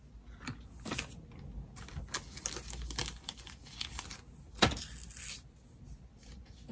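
Paper label sticker being peeled from its backing: faint papery rustles and small clicks, with one sharper click about four and a half seconds in.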